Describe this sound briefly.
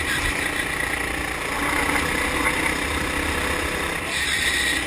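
Four-stroke kart engine running steadily under throttle on a lap, heard from on board the kart.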